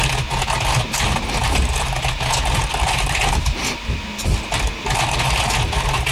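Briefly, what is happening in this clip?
Computer keyboard typing: a faint, quick, irregular patter of keystrokes with a couple of short pauses, over a low steady hum.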